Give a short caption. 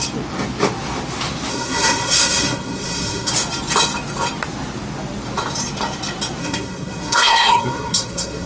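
Scattered clinks and knocks of small hard objects being handled on the wooden floorboards of a small boat, some with a brief ring.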